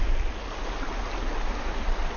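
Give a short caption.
Ocean surf washing on a black sand beach, a steady hiss of moving water.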